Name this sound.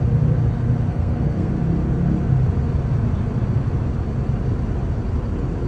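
bus engine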